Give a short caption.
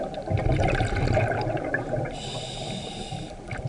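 Scuba diver breathing through a regulator underwater.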